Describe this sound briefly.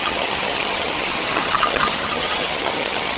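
Small forest mountain stream running over rocks, a steady rush of water.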